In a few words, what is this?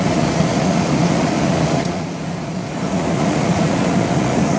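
air compressor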